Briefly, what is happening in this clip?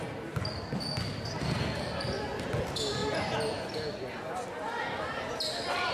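Basketball game on a hardwood court in a large, echoing gym: the ball is dribbled and bounced, with short squeaks of sneakers on the floor, under players' and spectators' calls.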